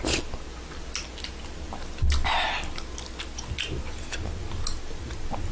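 Close-miked chewing of a mouthful of sujebi dough and braised chicken: soft wet smacking with small scattered clicks, and one louder wet smack about two seconds in.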